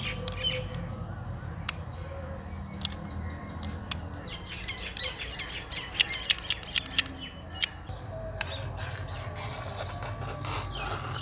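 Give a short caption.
Small birds chirping repeatedly, with light clicks and taps of small air-compressor parts being handled.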